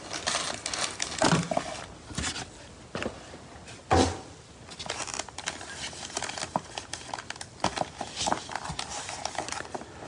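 Crinkling and rustling of plastic wrap and foil Panini Prizm card packs being handled and stacked, with many small crackles and one sharp knock about four seconds in.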